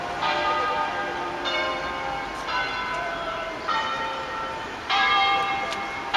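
Church bells of the Basilica of Sant'Anastasia rung in the Veronese system (Sistema Veronese), playing a bell concert: single bell strokes about once a second, each on a different note, ringing on over one another.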